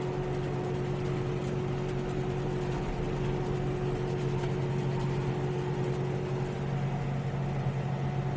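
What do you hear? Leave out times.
Kioti NX6010 compact tractor's diesel engine running under load while it pulls a bush hog rotary cutter through clover, a steady engine note.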